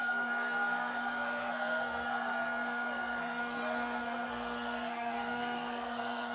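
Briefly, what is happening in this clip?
One voice over the loudspeakers holds a single long chanted note at a steady pitch, over a haze of crowd sound.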